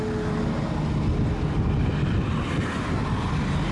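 Highway traffic passing close by: steady tyre and engine noise from a pickup truck and cars going past at speed.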